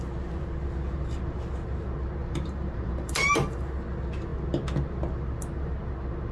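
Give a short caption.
Homemade capacitor-discharge spot welder pulsing against snapped-off utility-knife blade pieces: scattered sharp clicks and snaps from the relay and the weld contact.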